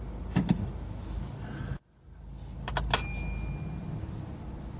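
Car running, heard from inside the cabin: a steady low hum with a few sharp clicks, a sudden brief dropout about two seconds in, and a short beep just after three seconds.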